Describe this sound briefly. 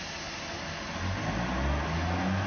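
Diesel multiple units at a station. First a Northern Rail Class 150 Sprinter's engines and wheels rumble as it runs past and pulls away, and the noise eases off as another train approaches in the distance.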